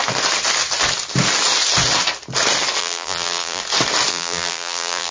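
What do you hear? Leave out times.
Clear plastic wrapping around a rolled canvas crinkling continuously as the roll is handled and turned.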